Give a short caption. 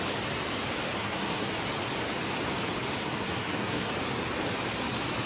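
Steady rush of a small tiered waterfall and stream water cascading over boulders, an even roar of falling water with no breaks.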